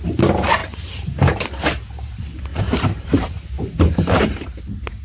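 Irregular knocks, bumps and clunks of a person moving about and handling gear, with the loudest knocks about three and a half seconds in and near the end.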